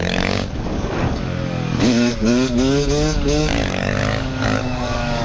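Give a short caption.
Dirt bike engines running while riding.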